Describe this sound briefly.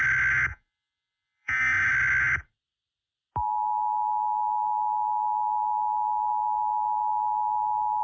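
Emergency Alert System broadcast tones.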